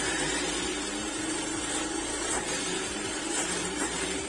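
Electric mixer grinder switched on about a third of half a second in, its motor running steadily at full speed as the steel jar grinds soaked sago pearls with cumin and green chillies into a paste.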